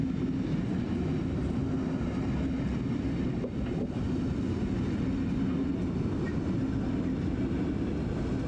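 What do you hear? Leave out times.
Intermodal freight train's container and swap-body wagons rolling past, a loud, steady rumble of wheels running on the rails.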